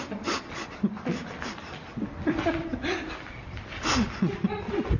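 Men laughing and chuckling, with scraps of indistinct talk.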